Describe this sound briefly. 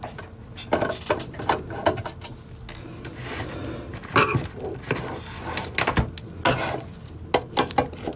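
Steel ATX PC power-supply case being handled while its screws are taken out: scattered light metal clicks, taps and rubs.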